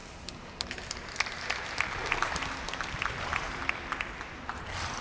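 Scattered applause from a small crowd: separate hand claps for about four seconds, thinning out near the end.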